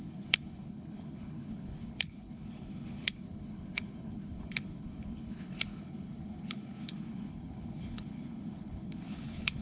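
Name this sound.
farrier tool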